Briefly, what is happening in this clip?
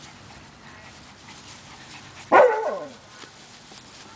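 Siberian Husky puppies barking while play-wrestling.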